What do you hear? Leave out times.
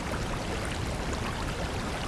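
Steady, even rushing noise, like flowing water or white noise, unchanging throughout. It is the masking background track of a subliminal audio.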